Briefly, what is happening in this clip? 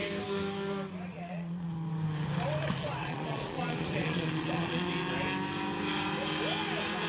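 Engines of several pure stock race cars running as they lap a short oval, their notes drifting up and down in pitch as the cars work through the corners.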